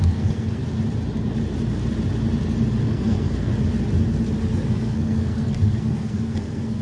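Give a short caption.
Steady low engine and road rumble heard inside a moving car's cabin, swelling a little at times.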